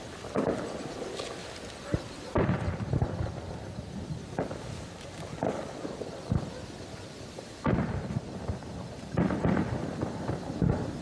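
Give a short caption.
Aerial firework shells bursting.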